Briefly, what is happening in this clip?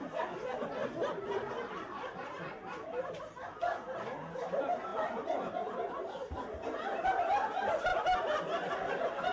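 Live audience laughing and chuckling, many voices at once, with some chatter mixed in.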